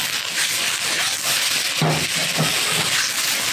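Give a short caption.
Sliced onions and green peppers sizzling in butter in a carbon steel pan over a gas flame, a steady hiss.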